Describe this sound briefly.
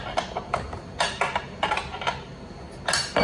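Wrench work on a compressor fitting: a string of light, irregular metal clicks as the 9/16 wrench turns the fitting off.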